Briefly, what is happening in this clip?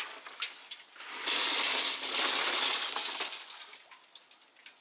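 Metal clanks and rattles as parts of a wet-and-dry vacuum cleaner are handled and fitted onto its stainless steel drum.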